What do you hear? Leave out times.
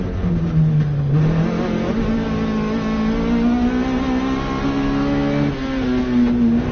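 Classic Mini's A-series four-cylinder engine working hard, heard from inside the cabin.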